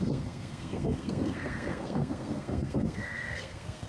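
Crows cawing: about five short, harsh calls spread over a few seconds.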